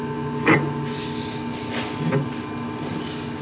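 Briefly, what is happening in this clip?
Metal parts knocking and clinking as a part is worked onto a freshly turned steel mandrel.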